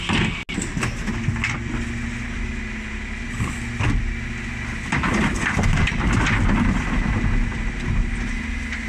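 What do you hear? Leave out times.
Dennis Elite 6 refuse lorry running at the kerb while its Terberg OmniDE rear bin lift works, with a steady hydraulic whine. Plastic wheelie bins clank and thump as they are lifted, tipped and shaken empty, the loudest knocks coming in clusters several times.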